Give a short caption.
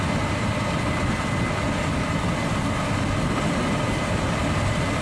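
Combine harvester running steadily at working speed: a low engine drone with a thin, steady high whine over it, without change.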